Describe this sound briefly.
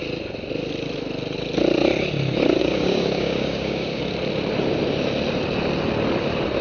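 Dirt bike engine running under throttle on a trail ride, heard through a helmet-mounted camera.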